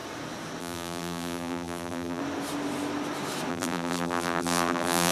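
Fingers and palms rubbing and pressing a decal's transfer film onto a motorcycle fuel tank: soft brushing strokes that grow louder, strongest near the end.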